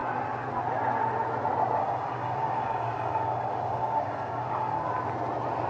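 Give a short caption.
Street traffic: a steady rumble of vehicles, with three car horn honks.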